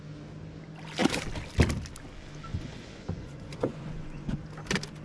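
A hooked peacock bass splashing at the surface beside plastic kayaks as it is brought in and lifted out, with a series of sharp splashes and knocks, the loudest about one and a half seconds in.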